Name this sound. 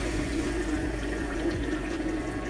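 liquid pouring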